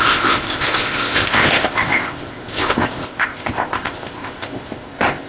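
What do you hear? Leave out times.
Plastic packaging rustling and hard plastic parts clicking and knocking while castor wheels are fitted into a gaming chair's plastic five-star base.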